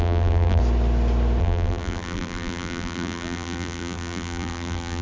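Kubota mini excavator's diesel engine running steadily at close range. About one and a half seconds in, the sound drops to a much quieter, more distant engine with a faint thin whine that rises and then holds.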